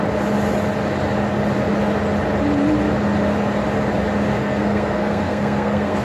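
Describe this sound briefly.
A steady mechanical hum with one constant low tone and a fainter higher tone, like an appliance or air conditioning running.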